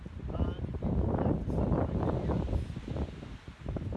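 Wind gusting across the microphone, swelling about half a second in and easing off near the end.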